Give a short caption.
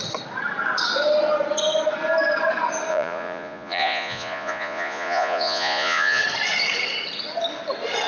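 Basketball game play on a hardwood gym floor: a basketball bouncing in irregular knocks, with players and spectators calling out in the hall.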